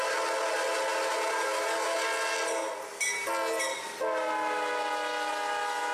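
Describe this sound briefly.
Diesel freight locomotives sounding their multi-note air horns in about four long blasts. Between the blasts come the rumble and wheel clatter of passing freight trains.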